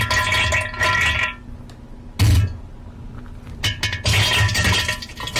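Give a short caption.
Irregular loud bursts of crackling, splattering noise, meant as diarrhea sounds.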